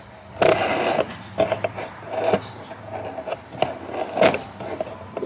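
Handheld fetal Doppler's speaker giving a low steady hum with scattered crackles and scrapes as the probe is moved over the belly. Two sharp knocks stand out, about half a second in and near the end.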